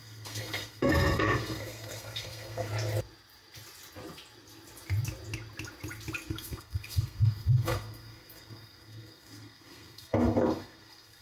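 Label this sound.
cooking pot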